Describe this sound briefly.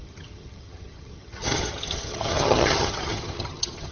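A wooden spoon clicking in a bowl of taro soup.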